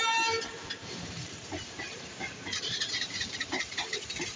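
Passenger coaches rolling past, their wheels clicking and knocking irregularly over the rails. A held horn cuts off about half a second in.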